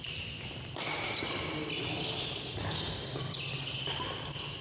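Badminton rally: rackets sharply hitting the shuttlecock several times, with sneakers squeaking on the court floor.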